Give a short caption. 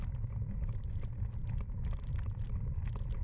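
Wind buffeting the microphone of a mountain biker's action camera while riding, a loud low rumble.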